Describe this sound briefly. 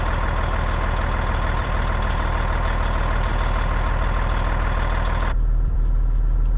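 Caterpillar diesel engine of a 2003 Kenworth T800 dump truck idling steadily.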